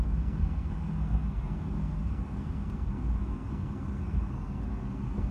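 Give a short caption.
Cabin noise of a Boeing 757-200 taxiing after landing: a steady deep rumble from the idling jet engines and the wheels rolling on the taxiway, with a low hum and a few small bumps.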